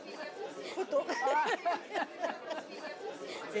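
Speech: a close voice talking over the chatter of a crowd of guests, loudest about a second in.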